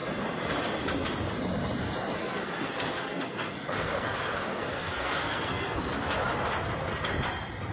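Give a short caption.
CSX intermodal freight train passing close by, its cars of trailers and double-stack containers rolling over the rails with a continuous rumble and scattered sharp clicks from the wheels.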